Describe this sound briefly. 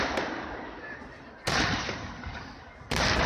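Fireworks display.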